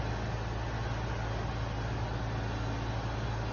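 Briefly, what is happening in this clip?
Propane-fuelled Hoist FR Series forklift's engine running steadily, a loud, even low hum as the forks come down and the truck moves.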